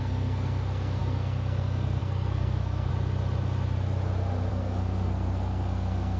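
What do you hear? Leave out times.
A Cessna 172's six-cylinder piston engine and propeller droning steadily, heard from inside the cabin in flight.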